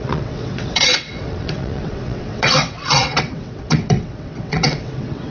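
Metal fork clinking and scraping against a plastic food container of pickles and beets, a handful of short sharp clicks with the loudest about half a second in and around two and a half seconds in.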